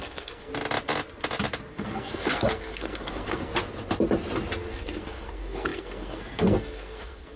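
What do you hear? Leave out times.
Someone clambering up a cluttered staircase: footsteps and a string of irregular knocks, scrapes and bumps as boxes and wooden boards are brushed against and pushed aside.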